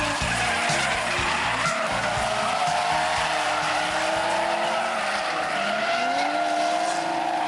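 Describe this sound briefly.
Drift cars sliding through corners: engines revving up and down and tyres squealing.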